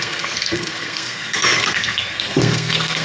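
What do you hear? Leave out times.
Halved potatoes sizzling and crackling in hot oil in a kadai, with a metal spatula scraping and knocking against the pan again and again as the potatoes are turned over.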